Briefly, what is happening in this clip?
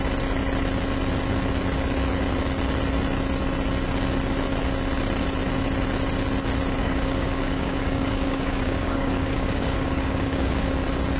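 Steady background hum of the courtroom recording: a constant low droning tone over an even hiss, unchanging throughout.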